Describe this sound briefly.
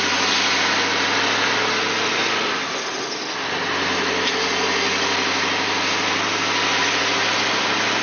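Scania R560's V8 diesel engine with a straight-pipe exhaust, heard from inside the cab while the truck drives. It pulls steadily in several stretches, with brief drops between them as it changes gear.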